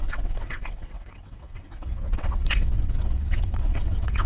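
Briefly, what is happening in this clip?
A person chewing and crunching food close to a clip-on microphone, with many sharp wet mouth clicks, in spells broken by short pauses.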